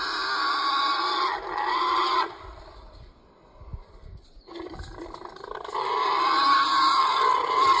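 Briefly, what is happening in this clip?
Trapped feral hog squealing.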